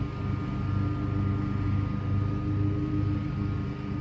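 Commercial Bobcat zero-turn mower's engine running steadily at an even speed.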